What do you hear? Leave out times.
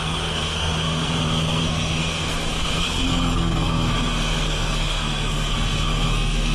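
Personal watercraft (jet ski) engine running steadily under way, with water rushing past the hull.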